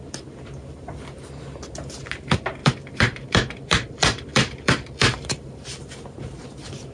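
A batter-filled paper baking mold rapped down on a wooden table about ten times in quick succession, roughly three knocks a second, to knock air bubbles out of the batter and level its surface.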